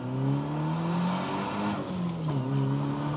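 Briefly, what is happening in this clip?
Turbocharged Ford Mustang engine heard from inside the cabin making a wide-open-throttle pull under boost.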